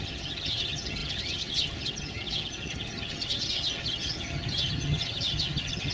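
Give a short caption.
Several European greenfinches twittering and trilling together, a dense, unbroken run of high chirps.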